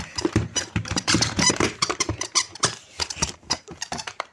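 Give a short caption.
Husky-shaped plush toy squeaking again and again, in quick irregular bursts, as it is handled and pushed about.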